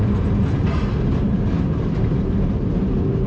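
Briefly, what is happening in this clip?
San Francisco cable car running uphill, the steady rumble and hum of the car on its rails and moving cable.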